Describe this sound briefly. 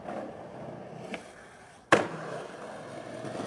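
Skateboard wheels rolling over concrete and asphalt, broken by many sharp clacks of tail pops, board slaps and landings.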